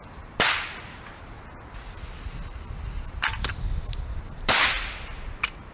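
Explosive crossbow darts going off: a sharp bang under half a second in, and a louder one about four seconds later with a longer tail. A few lighter snaps and clicks fall between and after them.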